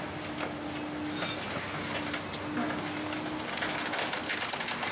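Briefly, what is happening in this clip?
Hydraulic excavator demolishing a brick building: continuous crunching and cracking of brick and wood debris as the bucket tears into the walls. The excavator's engine runs steadily underneath.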